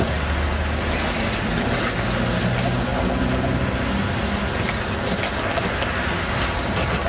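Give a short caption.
Busy street traffic: cars and a van driving past close by, engines and tyres running steadily, with trams rolling slowly through the junction behind them.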